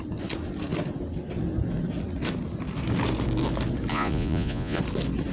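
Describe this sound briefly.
Scissors snipping through the plastic wrapping of a parcel, a handful of sharp snips.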